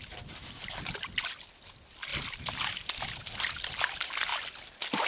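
River water splashing and sloshing in irregular splashes as a man standing waist-deep works with his hands at the end of a plastic siphon pipe, wrapping it in a plastic bag.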